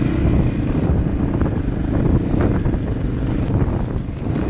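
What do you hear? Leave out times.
Dirt bike engine running under constantly changing throttle on a trail ride, its pitch rising and falling again and again. It is heard from the rider's helmet.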